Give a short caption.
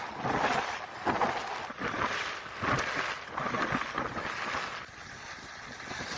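Wind rushing over the microphone at skiing speed, mixed with the hiss and scrape of skis carving on hard-packed snow, swelling and fading with each turn.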